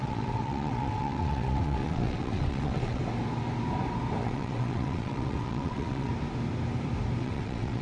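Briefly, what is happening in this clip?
Interior running noise of an AnsaldoBreda P2550 light rail car at speed.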